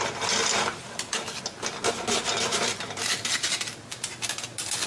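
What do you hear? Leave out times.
Quick, repeated scratching and scraping as miso is worked through a fine mesh miso strainer dipped in a pot of broth.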